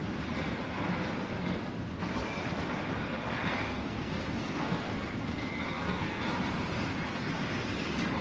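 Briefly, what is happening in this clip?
Narrow-gauge phosphate hopper wagons of a long freight train rolling past at close range.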